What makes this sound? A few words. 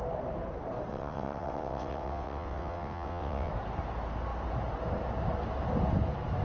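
helicopter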